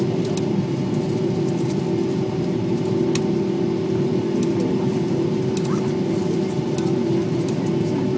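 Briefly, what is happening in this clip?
Jet airliner engines and cabin noise heard inside the cabin while the aircraft is on the ground before take-off: a steady hum with a held tone, at an even level, with faint scattered ticks.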